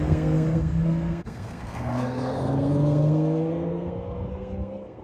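BMW M240i's B58 turbocharged inline-six exhaust, with both resonators removed, as the car drives past. The first pass holds a steady note for about two seconds and breaks off suddenly. A second pass follows, accelerating with a rising pitch, loudest near the middle and fading away near the end.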